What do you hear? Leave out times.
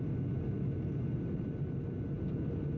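Jet airliner cabin noise beside the wing: a steady, even rumble of turbofan engine and airflow, with a faint steady high tone above it.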